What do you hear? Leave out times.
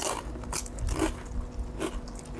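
Close-up eating sounds: a person chewing and crunching a meal of boiled field snails, spicy yard-long-bean salad and raw greens.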